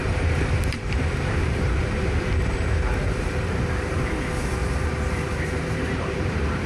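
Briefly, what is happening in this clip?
Moving city bus heard from inside the cabin: steady low engine rumble and road noise, with a faint steady whine.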